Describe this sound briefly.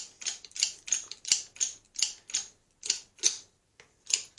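10-ton bottle jack on a small press being pumped by its handle.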